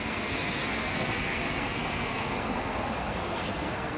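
Steady background road-traffic noise, an even rumble and hiss with no distinct events.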